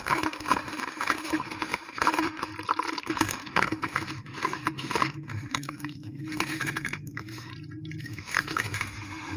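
Dry sand-cement clumps crumbled by hand into a tub of water: gritty crackling with splashes and trickles of falling grains, over a steady low hum.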